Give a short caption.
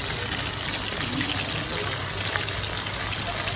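Peacock eels deep-frying in a wok of hot oil: a steady sizzle with small crackles throughout.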